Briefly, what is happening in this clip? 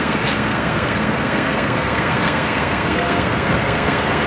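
Steady mechanical hum of running machinery, with a few faint light ticks.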